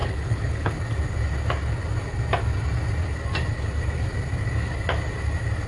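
A black kitchen ladle stirring soup in a pot, knocking against the pot in sharp single clicks about six times, roughly once a second. A steady low rumble, such as a gas burner or cooker hood, runs underneath.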